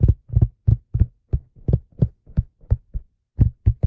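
Fingertips tapping on a black leather fedora: a steady run of dull, low taps, about three a second, with a brief pause a little after three seconds in.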